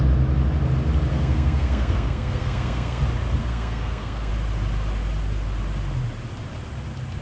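Yamaha outboard engine running, then throttled back twice: its note drops about two seconds in and fades further about six seconds in as the boat slows. The hiss of the hull's wake runs underneath.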